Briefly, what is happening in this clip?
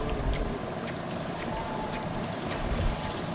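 Wind on the microphone over the sea, with a steady low rumble and faint wash of water below a fishing pier.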